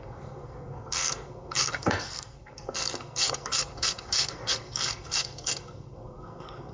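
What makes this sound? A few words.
ratchet wrench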